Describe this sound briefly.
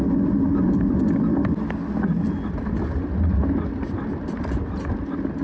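Riding noise of a bicycle on an asphalt street.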